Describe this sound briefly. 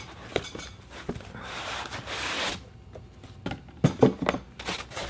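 Cardboard packaging being handled as an inner box is drawn out of a CPU cooler's retail box.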